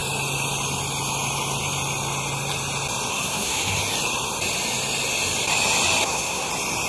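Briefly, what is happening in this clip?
Pressure washer wand spraying a chemical wash solution onto house siding: a steady hiss of spray.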